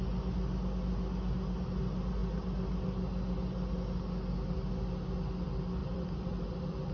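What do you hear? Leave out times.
Cabin noise inside a Boeing 717-200 taxiing: a steady, loud low rumble from its rear-mounted Rolls-Royce BR715 engines at taxi power and the rolling airframe, with a steady droning hum that pulses rapidly.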